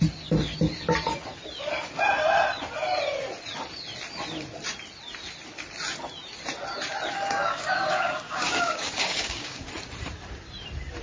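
Wooden pestle pounding in a clay mortar, about three thuds a second, stopping about a second in. Then a rooster crows twice, once about two seconds in and again about seven seconds in.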